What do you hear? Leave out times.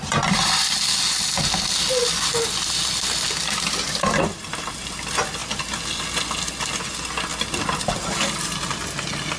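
A silicone spatula stirring soybean paste into simmering water in a pot on a gas stove, with the water bubbling and hissing at the boil. Several sharp knocks of the metal pot and lid against the stove grate as the cookware is moved around.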